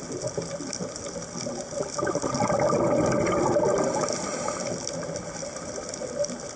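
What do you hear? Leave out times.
Scuba diver's exhaled bubbles rushing out of the regulator underwater.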